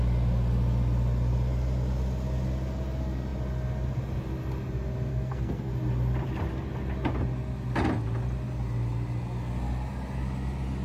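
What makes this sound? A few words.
excavator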